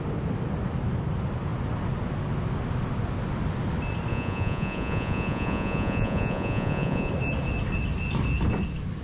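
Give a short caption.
Door-closing warning of a Bangkok MRT Yellow Line monorail car.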